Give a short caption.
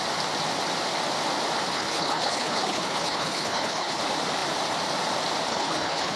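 Water rushing steadily over a low weir, one continuous even splash.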